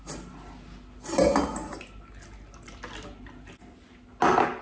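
Metal clinks and clanks as an opened tin can of evaporated milk is tipped out into a stainless steel mixing bowl: a sharp ringing clank about one and a half seconds in, and a louder one near the end, with a few lighter knocks between.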